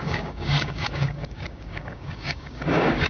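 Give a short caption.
Small neodymium magnet balls clicking and scraping as strands of them are pulled from a heap and snapped along the edge of a flat hexagon of balls on a wooden table. The clicking is irregular, with a few louder snaps.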